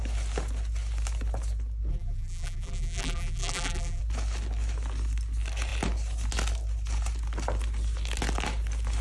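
Hands crushing and crumbling soft blocks of gym chalk coated in corn starch and holi powder, a continuous dry crunching and crackling. Three sharp snaps of chalk pieces breaking stand out, about a third of the way in, past halfway, and a cluster near the end that is the loudest.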